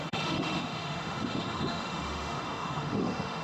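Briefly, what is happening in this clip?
Road traffic noise heard while moving through city traffic, with vehicle horns honking several times over a steady rumble of engines and tyres.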